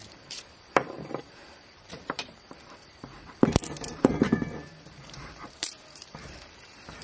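A kitchen knife cuts through mandazi dough on a wooden table, its blade knocking sharply on the wood a few times, loudest about three and a half seconds in. A brief pitched sound follows just after that knock.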